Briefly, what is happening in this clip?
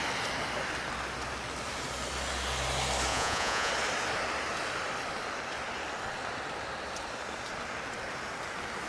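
Cars passing one after another on a rain-wet street, each a tyre hiss that swells and fades, about five in all.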